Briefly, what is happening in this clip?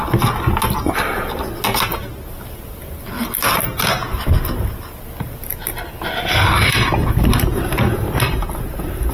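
Scattered sharp clicks and taps of small metal hardware and tools being handled, as a nut is worked onto the ground-wire fastening by hand.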